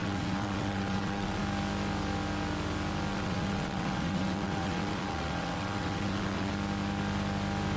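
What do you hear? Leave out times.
Steady mechanical or electrical hum made of several fixed tones over a faint hiss, unchanging throughout.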